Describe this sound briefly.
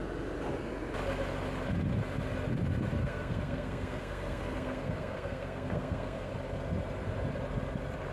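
Jeep Wrangler 4xe Rubicon X crawling slowly over rock, a steady drivetrain hum, with wind buffeting the microphone in low thumps.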